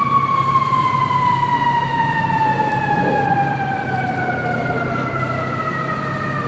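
A siren winding slowly down, one steady tone with overtones that falls gradually in pitch and fades a little, over a low steady hum.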